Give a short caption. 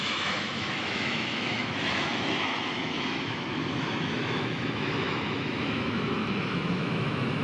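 Airbus A400M military transport's four turboprop engines running on low landing approach: a steady drone with a high whine over a low propeller hum.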